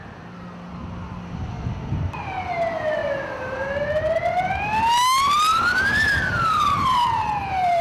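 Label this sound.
siren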